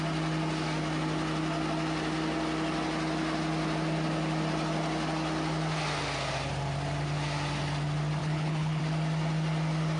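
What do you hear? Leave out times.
Small engine driving a livestock-feed chopper, running steadily at high speed. A few times its pitch dips briefly, with a burst of chopping noise, as green fodder is fed into the blades and the engine takes the load.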